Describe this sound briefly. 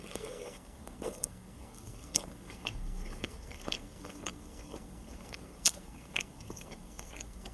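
A person chewing a juicy shawarma wrapped in flatbread: soft wet mouth sounds broken by scattered sharp clicks and smacks, a few of them louder.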